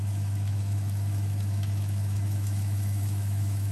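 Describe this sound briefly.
Lamb chops sizzling steadily in a cast-iron skillet as they are turned with metal tongs, with a few faint ticks. A strong steady low hum runs underneath.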